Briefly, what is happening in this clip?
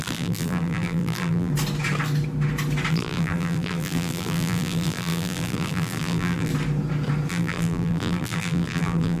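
Crunching and chewing of a deep-fried taco shell close to the microphone, in irregular crackly strokes, over the steady low hum of a clothes dryer running.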